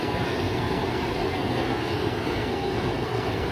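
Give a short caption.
JR Freight EF510 electric locomotive hauling a container freight train slowly past and away, a steady mechanical hum that grows gradually fainter as the locomotive draws off, with the container wagons rolling by.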